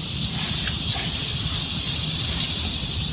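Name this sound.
insects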